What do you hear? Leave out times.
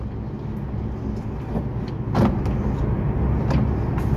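Plastic door trim and its clips being pried and pulled off a Perodua Myvi door, with a few sharp clicks and snaps as the clips let go, over a steady low vehicle rumble.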